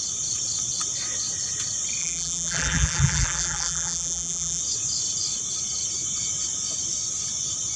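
Insects chirping steadily, a cricket-like chirp repeating about three times a second over a steady high buzz. A brief rustle about three seconds in.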